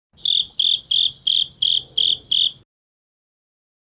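Cricket chirping: seven short, evenly spaced chirps, about three a second, that stop about three seconds in.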